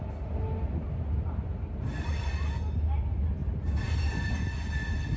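Gatimaan Express wheels squealing on the rails as the train pulls slowly out of the station, over a steady low rumble. The high squeal comes and goes, rising about two seconds in and again from about four seconds on.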